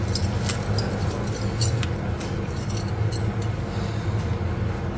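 Knife twisted round inside a small brinjal to hollow it out, giving faint scattered clicks and scrapes, with a few sharper clicks near the end, over a steady low background hum.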